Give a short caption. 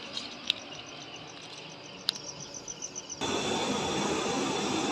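Crickets chirping in a fast, even trill, with a few sharp handling clicks.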